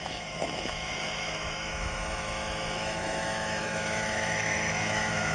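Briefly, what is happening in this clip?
An engine drones steadily and slowly grows louder.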